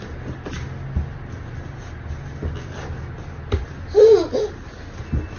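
A toddler's short, wavering laugh about three and a half seconds in, over a faint low rumble and a few soft knocks.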